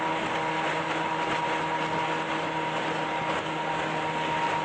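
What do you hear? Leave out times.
A 1986 Yamaha 30 HP two-stroke outboard pushing a small aluminum jon boat, running steadily at speed.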